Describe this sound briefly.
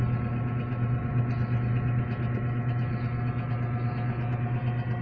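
Trident CA7 power amplifier running with its cover off: a steady low hum and whir.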